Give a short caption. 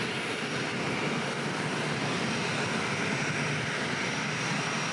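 A Boeing 737's twin jet engines running at low taxi power as the airliner turns on the runway. It is a steady, even rush with a thin high whine over it.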